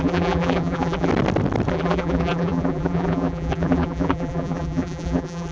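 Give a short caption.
Aprilia Pegaso 650 Strada's single-cylinder engine running while riding through bends, its loudness swelling and easing several times, with wind buffeting the microphone.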